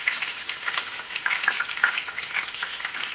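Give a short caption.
Bone-in chicken drumettes (karaage) shallow-frying in a little oil in a frying pan, crackling and popping steadily.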